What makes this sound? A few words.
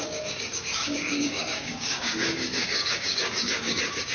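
colour pencil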